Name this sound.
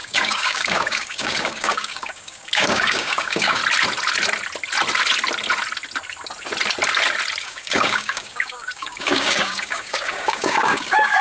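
knife chopping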